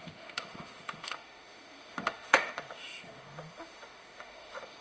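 Screwdriver working on a Chevrolet Aveo's plastic inner door-handle surround: a run of clicks, taps and scrapes of metal on hard plastic as the trim is unscrewed and pried loose, the loudest a sharp snap about two and a half seconds in.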